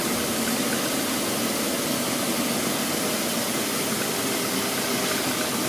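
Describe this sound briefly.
Steady hum and hiss of workshop ventilation.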